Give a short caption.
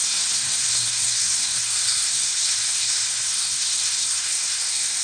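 Ryobi 40V brushless battery chainsaw running as it cuts into a small tree trunk: a steady whirring hiss of the motor and chain.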